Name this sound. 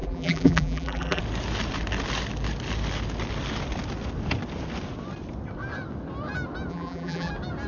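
goose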